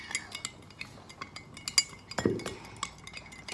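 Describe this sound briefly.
A metal spoon stirring kefir in a glass mug, clinking irregularly against the glass.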